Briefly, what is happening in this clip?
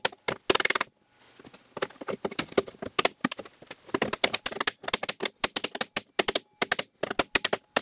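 Ball-peen hammer rapidly striking the bent aluminium bulkhead and tunnel of a snowmobile chassis.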